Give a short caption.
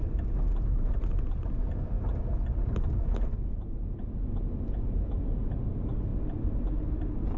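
Steady engine and road rumble heard from inside a moving car.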